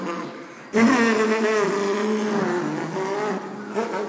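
Buzzing two-stroke Trabant engine sound made for a tiny RC model Trabant. It starts suddenly about a second in and wavers in pitch.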